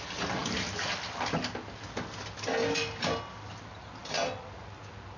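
Water sloshing as a rubber inner tube is handled and pushed under in a container to check it for leaks, with a few short, sharper sounds, the loudest about two and a half seconds in.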